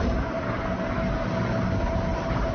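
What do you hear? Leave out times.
Old-style domestic sewing machine stitching a seam.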